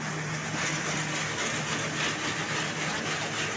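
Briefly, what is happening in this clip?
Turmeric grading machine running: a steady low motor hum under a dense rattle of dried turmeric fingers shaking over its mesh screen.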